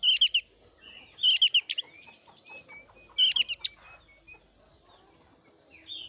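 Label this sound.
white-eye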